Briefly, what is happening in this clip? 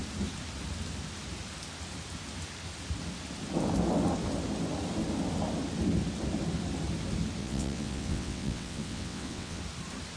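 Steady rain falling on trees, with thunder rumbling in repeated long rolls.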